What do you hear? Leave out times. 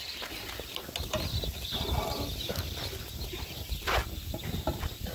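Small wood fire burning beside a charcoal grill, crackling with scattered sharp clicks and snaps.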